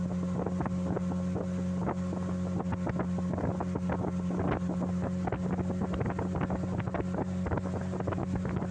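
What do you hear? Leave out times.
Outboard motor pushing a small fibreglass boat along at a steady speed, with wind buffeting the microphone.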